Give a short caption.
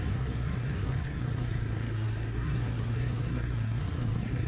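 Motorcycle engine running steadily at low road speed, with a few brief dips in its note.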